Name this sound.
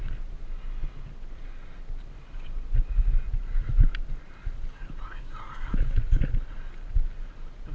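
fish splashing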